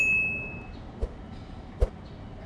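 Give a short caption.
Outdoor city ambience, a steady low rumble.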